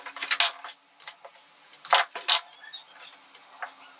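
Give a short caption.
Scattered clicks, taps and light metallic clatter from a metal light-switch back box, its fittings and hand tools being handled during wiring.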